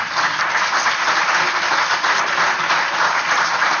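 Audience applause: many hands clapping, starting suddenly and holding steady.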